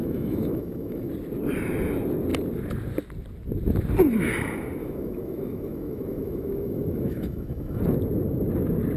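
Wind rushing over the camera microphone during a descent under an open parachute canopy, a steady low rush that swells louder for a moment about four seconds in.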